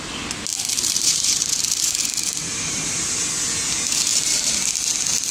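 A robot welding torch's arc crackling and hissing on steel scaffolding parts; it strikes up suddenly about half a second in, eases a little midway as the torch moves, then runs strongly again.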